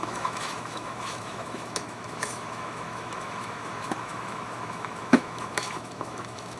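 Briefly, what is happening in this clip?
Plastic spoon stirring soup in a metal cooking pot, knocking against the pot's sides in scattered sharp taps.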